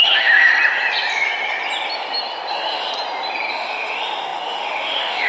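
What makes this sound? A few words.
birds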